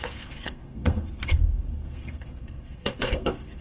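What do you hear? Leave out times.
Clear plastic blister pack crinkling and snapping as it is handled and a pair of pliers is worked out of it, in scattered sharp clicks and short rustles.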